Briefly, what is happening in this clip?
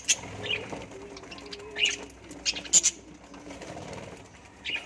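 A flock of budgerigars chirping in short, sharp calls scattered through.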